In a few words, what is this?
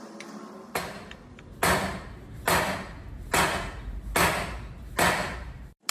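hammer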